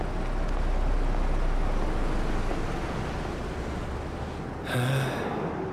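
City street traffic: a low rumble of cars passing that swells and then eases off, with a short, sudden sound about five seconds in.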